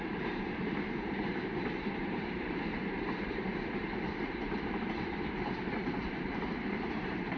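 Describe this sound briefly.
Freight train rolling past on the rails: a steady, unbroken noise of the wagons' wheels on the track.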